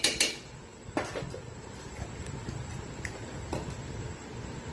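Metal spoon clinking and scraping against a stainless steel mixer jar while yogurt is scooped in: a quick run of about four clinks at the start, another about a second in, and a fainter one later.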